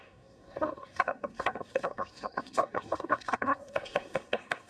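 Knives chopping ginger and cabbage on wooden boards: quick, irregular knocks, several a second.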